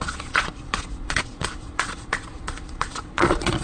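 A deck of oracle cards being handled: a quick run of light taps, flicks and slides as cards slip and fall out of the deck onto a cloth-covered table, with one louder slap about three and a half seconds in.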